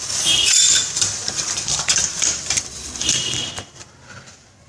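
Sheet-metal case of a computer power supply (SMPS) clinking and rattling as its circuit board is fitted back in by hand: a run of irregular clicks and knocks that stops about four seconds in.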